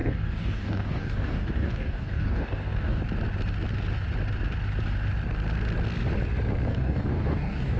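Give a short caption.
Steady wind noise buffeting the microphone of a camera on a moving motorcycle, over the running of the bike's engine.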